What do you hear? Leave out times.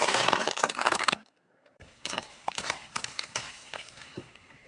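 Car tyre rolling over and crushing fruit and vegetables on asphalt.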